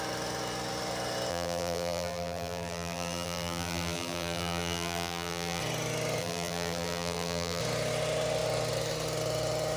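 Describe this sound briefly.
Gas-powered hedge trimmer's small engine running at speed, its reciprocating blades cutting down dried ornamental grass.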